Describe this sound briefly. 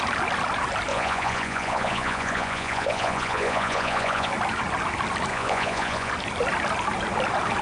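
Shallow river water babbling over stones: a steady rush made of many small trickles and splashes.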